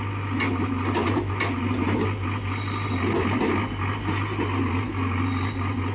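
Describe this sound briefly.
Hyundai Robex 85A excavator's diesel engine running steadily under hydraulic load while digging soil.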